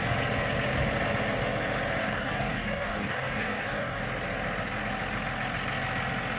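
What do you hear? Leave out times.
Cummins ISX 14.9-litre inline-six turbo diesel in a semi truck, idling steadily.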